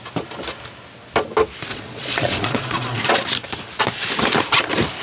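Cardboard box being handled and opened by hand: scattered taps and knocks of the box and its flaps with a rustle of cardboard, busier in the second half, the sharpest knock about three seconds in.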